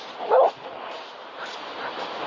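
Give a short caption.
A dog barking in short, sharp single barks, about seven in all, spaced irregularly.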